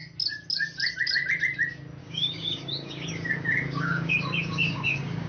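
Long-tailed shrike singing in fast, varied bursts: a rapid string of sharp high notes, then a quick run of lower notes, then a jumble of varied phrases that stops about five seconds in.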